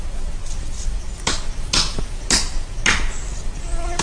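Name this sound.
clicks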